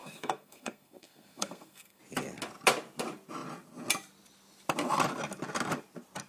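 Hard plastic clicks, knocks and rustling as red plastic fire-alarm sounders are picked up and shifted about in a cardboard box, with a longer spell of clatter about four and a half seconds in. The sounder itself is not sounding.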